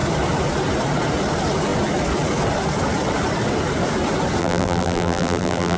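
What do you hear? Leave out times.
A heritage diesel train, double-headed by a Class 24 and a Class 26 locomotive, running through a tunnel. Heard from a carriage window as a loud, steady din of wheels on the rails and diesel engines.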